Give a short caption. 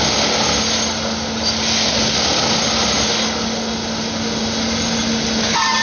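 Railway track tamping machine at work: a steady hum of its engine and hydraulics.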